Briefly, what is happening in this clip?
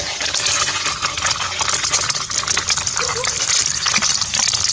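An egg frying in hot oil in a steel wok: steady sizzling with many small crackling spatters.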